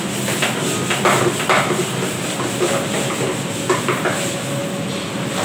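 Whiteboard duster wiping marker writing off a whiteboard: a series of short rubbing strokes and light knocks, the loudest a little under two seconds in.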